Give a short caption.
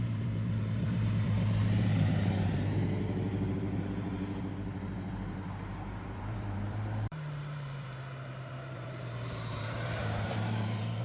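Sport motorcycles passing one after another through tight bends, their engine notes rising and falling, with three abrupt cuts from one bike to the next.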